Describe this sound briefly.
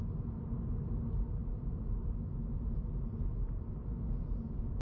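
Cabin sound of a 2023 Subaru BRZ being driven: the 2.4-litre flat-four engine's steady low drone mixed with tyre and road noise, heard from inside the car.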